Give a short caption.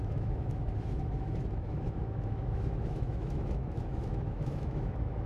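Steady engine and road noise inside a vehicle cruising at highway speed: a continuous low rumble with a faint hum above it.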